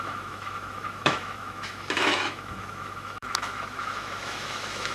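A metal spatula clicks once against a metal serving tray and then scrapes briefly as cream is spread over a rolled sponge cake. After an abrupt cut, baking paper rustles faintly as it is peeled off a chocolate sponge sheet. A steady high hum runs underneath.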